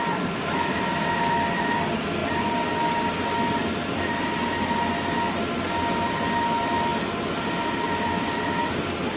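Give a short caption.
Stratojet Hawk wide-format inkjet printer running, its print-head carriage shuttling back and forth over a steady mechanical noise.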